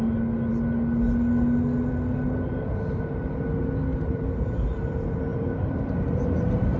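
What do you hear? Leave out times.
Boeing 737-8 MAX's CFM LEAP-1B engines heard from the cabin beside the wing. They give a steady idle hum with a constant drone while taxiing.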